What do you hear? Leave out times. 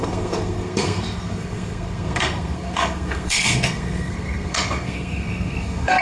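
A gas hob burner being lit with a hand-held spark gas lighter: a run of sharp clicks.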